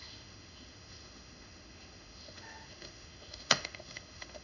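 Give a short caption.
Hands handling a plastic dome security camera.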